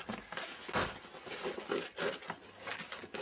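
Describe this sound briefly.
A cardboard shipping box being opened by hand: packing tape peeled and torn off and the flaps pulled open, with irregular rustling and scraping of cardboard and a few sharp snaps.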